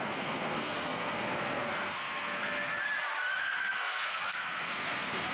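Zierer Tivoli steel family roller coaster's long train rolling along its track overhead, a steady rushing rumble of wheels on steel rail, with faint high gliding squeals midway and a brief click.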